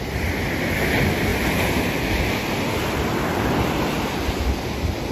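Sea waves breaking and washing up on the beach, one wave's wash swelling about half a second in and easing off, with wind buffeting the microphone.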